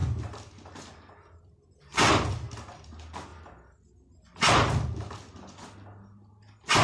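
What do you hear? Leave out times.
Fist striking a spring-mounted wooden makiwara board with kizami zuki jabs.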